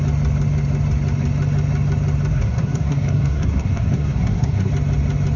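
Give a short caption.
1967 Pontiac Firebird engine idling, with a fast, even tapping over the steady engine note. The owner takes the tapping for either a bad lifter or a failing rod, kind of like a rod knock.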